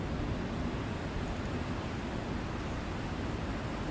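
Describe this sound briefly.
Ocean surf washing against shore rocks: a steady, even rushing noise with no distinct breaks.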